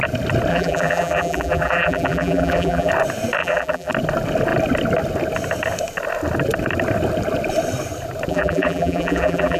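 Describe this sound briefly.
Scuba diver breathing through a regulator, heard underwater.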